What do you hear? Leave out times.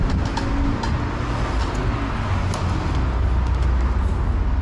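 Steady low rumble of a motor vehicle's engine nearby, with a few light clicks over it.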